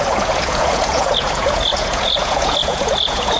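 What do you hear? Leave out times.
Garden ambience of steadily trickling water with small birds calling.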